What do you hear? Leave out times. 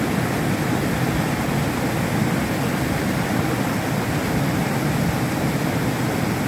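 Small rocky waterfall: water pouring steadily over boulders and down a rock face, a continuous rushing that does not change.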